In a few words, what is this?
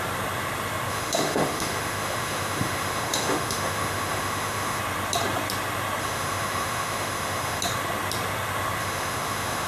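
computer mouse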